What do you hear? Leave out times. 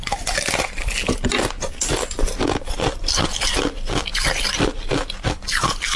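Thin sheets of ice being bitten and chewed close to a clip-on microphone: a dense, continuous run of sharp crunches and cracks.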